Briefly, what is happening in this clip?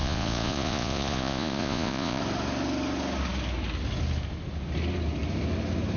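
Engines of lifted Chevy K5 Blazers and pickups running as the trucks drive past close by one after another, the engine note rising and falling as they pull away.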